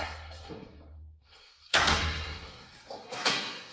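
A loud, sudden thump about two seconds in, followed by a second one about a second and a half later, each with a short ringing tail in a large room.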